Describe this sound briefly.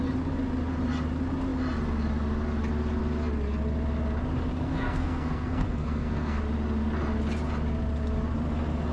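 Caterpillar 320 GC excavator's four-cylinder diesel engine running steadily under load while it swings and dumps soil.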